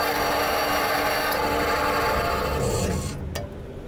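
Bandsaw cutting through a small piece of walnut: a steady hiss of the blade in the wood with a faint hum under it. It fades and stops a little past three seconds in, followed by a single click.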